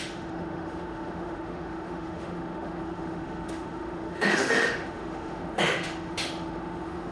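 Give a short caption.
Forks clinking and scraping on dinner plates as two people eat: a few short, separate clinks over a steady low hum.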